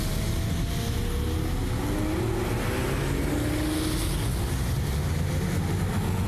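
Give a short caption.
A procession of sports cars, Porsche 911s among them, driving past one after another, their engines revving up and falling back as each goes by.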